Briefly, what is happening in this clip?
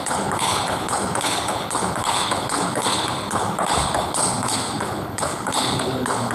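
Table tennis rally.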